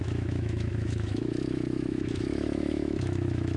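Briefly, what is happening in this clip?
Apollo RFZ 125cc pit bike's small single-cylinder four-stroke engine running under way on a trail.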